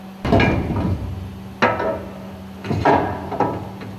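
Metal piston rod support halves being placed and fitted around the piston rod: three knocks, about half a second, two seconds and three seconds in, each with a short ringing, scraping tail, over a low steady hum.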